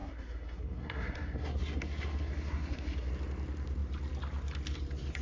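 Boat motor running at low speed: a steady low rumble with a fast, even pulse, and a few faint clicks over it.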